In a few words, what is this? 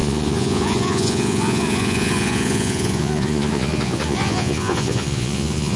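motorcycle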